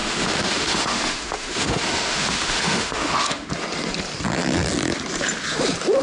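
Crunching and rustling of dry leaf litter and brush underfoot, as of someone walking through woods, with a sharp thump about two seconds in and a short squeak near the end.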